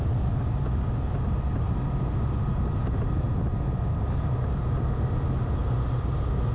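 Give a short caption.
Motorcycle riding along a road: a steady low rumble of its engine and of wind over the microphone, with a faint wavering whine.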